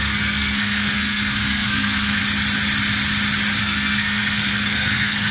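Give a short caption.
CNC lathe finish-turning steel under flood coolant: a steady hiss from the cutting and coolant spray over a steady low machine hum.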